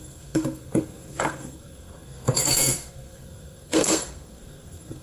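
Dishes and kitchen utensils clinking and clattering as they are handled: a series of separate knocks, the loudest a short cluster about two and a half seconds in and another about four seconds in.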